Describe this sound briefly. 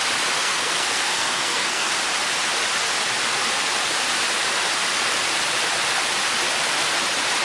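Waterfall rushing.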